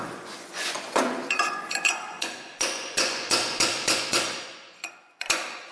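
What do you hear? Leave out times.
Hammer blows on a copper punch, driving the twisted steel saddlebag mount of a BMW R1100S back into shape in a bench vise.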